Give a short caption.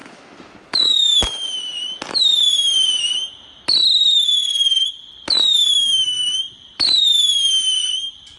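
A 'Just Looking' multi-shot consumer fireworks cake firing.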